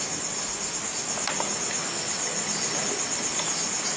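Crickets chirring steadily and high-pitched over a faint background hiss, with a single sharp tap about one and a half seconds in.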